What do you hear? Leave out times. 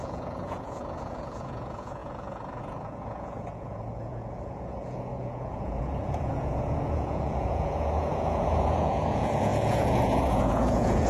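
Vehicle noise on a wet road.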